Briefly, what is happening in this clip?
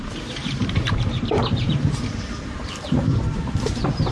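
Chickens clucking close by, over crisp crunching and chewing of batter-fried chicken wings close to the microphone, heard as many short sharp crackles.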